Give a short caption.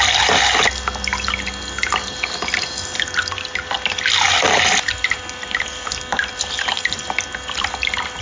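Light clicks of small plastic toy pieces being handled.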